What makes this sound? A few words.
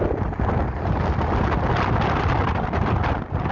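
car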